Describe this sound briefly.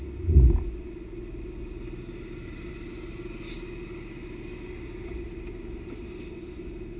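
Off-road 4x4's engine running steadily, with a constant low rumble.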